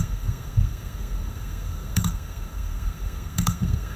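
A few faint clicks of a computer pointing device over near silence: one right at the start, one about two seconds in, and a quick pair near the end.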